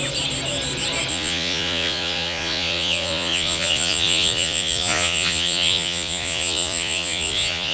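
Birds chirping and twittering all through, with an insect's high, rapidly pulsing trill that breaks off for a second or so about one and a half seconds in and again near seven and a half seconds in.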